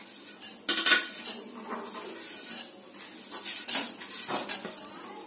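Whole spices, including coriander seeds and dried red chillies, being swept off a plate into a dry stainless-steel kadai. The seeds clatter and skitter on the bare metal in a string of short rattles and scrapes.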